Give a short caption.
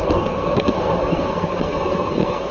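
Wind rush on the microphone of a camera mounted on a road bicycle riding in a racing pack, with tyre and road noise and scattered sharp clicks and rattles from the bike.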